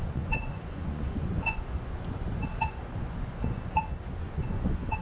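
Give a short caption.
Traffic running on a wide road.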